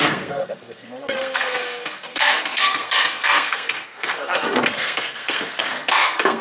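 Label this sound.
wooden formwork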